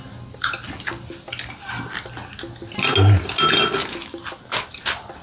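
Chopsticks and spoons clinking and tapping against ceramic rice bowls and dishes during a meal, in scattered light clicks, with a louder bout of clatter and rustling about three seconds in.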